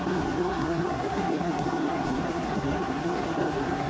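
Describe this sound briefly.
Rubber roller mill running steadily with an even mechanical drone and a few held humming tones, as a silicone rubber sheet is worked off its steel rollers.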